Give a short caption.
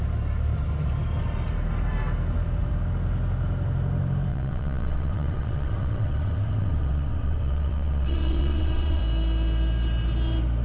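Engine and road noise inside a moving shared jeep, a loud steady low rumble.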